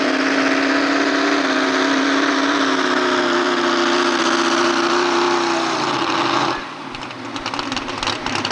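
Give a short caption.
Modified four-wheel-drive pulling truck engines at full throttle hauling a weight-transfer sled.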